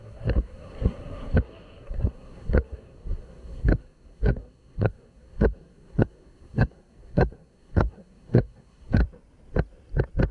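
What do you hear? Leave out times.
Racehorse galloping on a soft dirt track.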